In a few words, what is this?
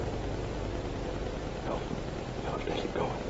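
rustling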